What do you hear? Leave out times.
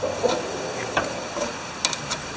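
Irregular small clicks and metallic taps of a hand tool working a part back onto a small-engine carburetor.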